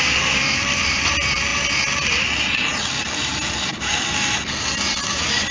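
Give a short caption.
Small DC motors of a model garbage-collecting boat running steadily, a geared mechanical whir.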